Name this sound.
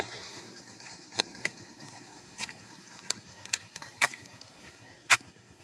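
vehicle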